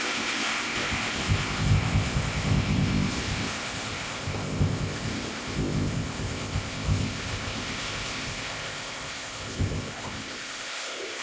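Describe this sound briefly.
Heavy rain falling steadily through a thunderstorm, with thunder rolling in several long low rumbles.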